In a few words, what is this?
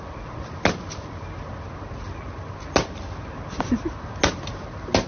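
knock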